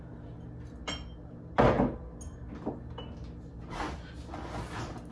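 Kitchen handling noises as a forgotten bottle of Worcestershire sauce is fetched and added. One sharp knock about one and a half seconds in is the loudest sound, with lighter clicks around it and a few short rustling sounds near the end.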